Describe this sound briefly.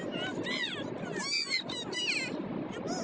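Steady road and engine noise inside a car cabin at motorway speed.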